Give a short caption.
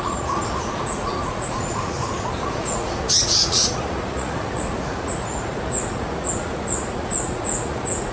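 Wild birds calling over a steady background hiss.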